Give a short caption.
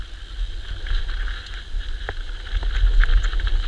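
Mountain bike riding fast down a dirt trail: wind rumbling over the action camera's microphone, tyres hissing on loose ground, and sharp clicks and rattles from the bike over rough ground.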